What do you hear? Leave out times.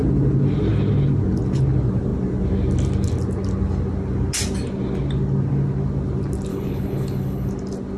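A black plastic slotted spatula scoops seasoned ground beef out of a stainless steel pan and spreads it on a tortilla.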